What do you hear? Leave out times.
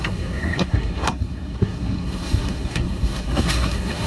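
Steady cabin hum of an Airbus A321neoLR parked at the gate, with a series of sharp plastic clicks and knocks from the seatback tray table and its latch being handled.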